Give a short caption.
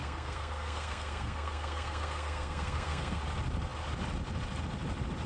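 John Deere 6150R tractor's six-cylinder diesel engine running steadily under load as it pulls a mounted reversible plough through the soil.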